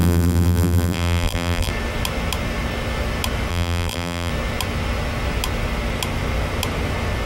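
A clock ticking in a quiet, empty room: sharp single ticks, roughly one a second but unevenly spaced, over a faint hum. Before the ticking, a low steady room rumble cuts off about a second in.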